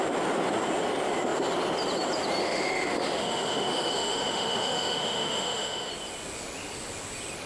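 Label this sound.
train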